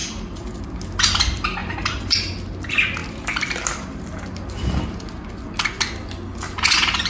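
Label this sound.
budgerigar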